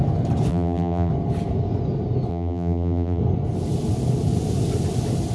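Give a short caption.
Hand-pump pressure sprayer misting liquid onto a chicken in a pellet grill.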